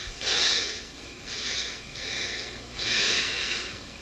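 A man breathing hard through clenched teeth: about five faint, hissing breaths in quick succession.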